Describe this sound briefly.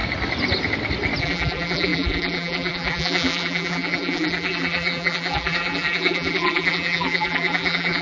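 Domestic pigeons cooing low, over a steady, fast-pulsing high buzz and scattered chirps of small birds.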